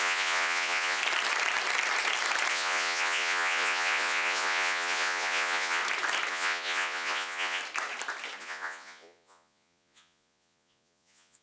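Audience applauding, the clapping fading out about nine seconds in and leaving a few faint clicks.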